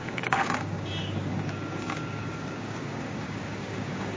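A few quick clicks and rattles in the first second as the twist lock on the Yaris's cargo floor cover over the spare tire is turned to lock it, then a steady background hum.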